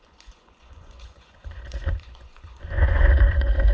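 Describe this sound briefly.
Muffled underwater rumble of water moving around a GoPro in its housing on the seabed, coming in surges, with scattered sharp knocks.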